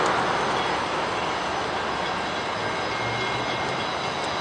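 Diesel locomotive engine running at a distance, a low steady hum that grows about three seconds in, over a general background hiss.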